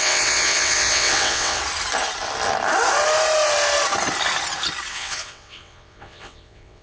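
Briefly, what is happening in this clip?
Corded electric drill boring a hole through a terracotta roof tile.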